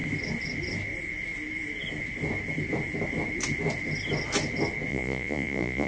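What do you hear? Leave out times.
Crickets keep up a steady high-pitched trill.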